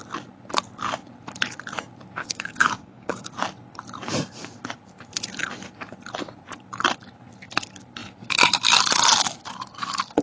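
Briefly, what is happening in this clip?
A person biting and chewing thin, crisp vegetable crackers.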